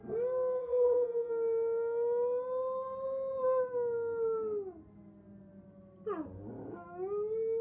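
Samoyed howling: one long howl of about four and a half seconds that falls away at the end, then a short sharp cry and a second, shorter arching howl near the end. Beneath it runs the faint steady tone of a fire station alert siren that the dog is answering.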